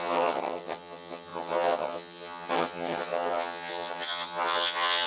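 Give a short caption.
Snow crunching and rustling in irregular bursts, as someone moves through deep snow, with pauses and a few sharp clicks.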